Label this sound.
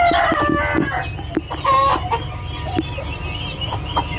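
rooster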